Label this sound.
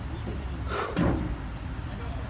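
voice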